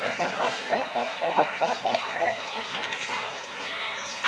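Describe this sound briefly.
Cormorants calling at the nest in a breeding colony.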